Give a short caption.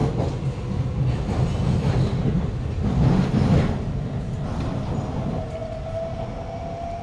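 Kawasaki-CRRC Sifang C151A metro train heard from inside the car as it accelerates: the echoey traction-motor whine rises steadily in pitch over the rumble of wheels on rail.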